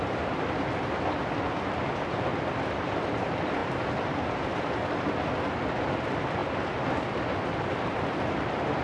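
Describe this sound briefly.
Steady rain falling on corrugated metal roofs and a wet lane, a continuous even hiss with no let-up.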